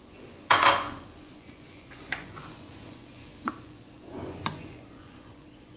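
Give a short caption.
A utensil scraping and clinking against a saucepan.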